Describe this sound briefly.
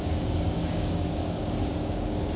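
SMRT C151 train car standing at the platform with its doors open: a steady low hum from its onboard equipment.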